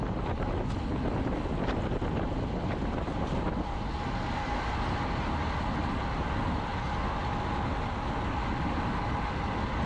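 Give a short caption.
Loud, steady wind rushing over a racing bicycle's onboard camera microphone, mixed with road and tyre noise.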